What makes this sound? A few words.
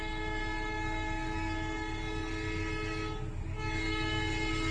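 train horn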